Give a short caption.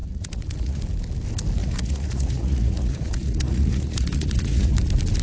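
Fire burning: a steady low roar with many sharp crackles and pops throughout.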